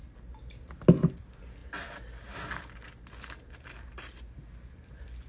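A single loud thud about half a second in, then crinkling, rustling and small clicks as fingers pick through fried chicken gizzards in a foam takeout box.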